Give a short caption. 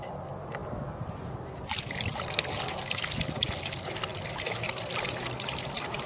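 Water running out of an open metal riser pipe and splashing into the flooded hole. The supply is turned on a little so the flow keeps dirt out of the threads while the pipe is screwed back into its tee.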